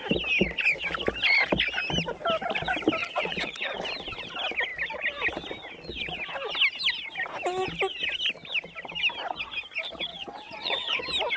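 A flock of young chickens calling all at once while feeding: a dense, unbroken mass of short high chirps and clucks, with many short taps as the birds peck at the feed.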